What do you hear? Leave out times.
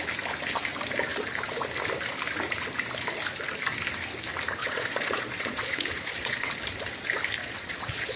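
Heavy rain falling steadily, a constant watery hiss with trickling water.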